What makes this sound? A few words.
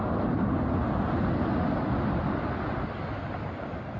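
ocean waves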